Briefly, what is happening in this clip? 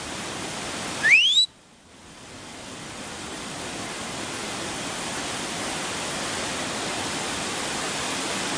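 Steady rushing of a waterfall cascading over rocks.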